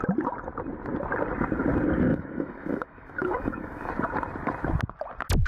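River water sloshing and gurgling against a camera held underwater, muffled by the water, with scattered knocks. About five seconds in there is a sharp, loud splash as the camera breaks the surface.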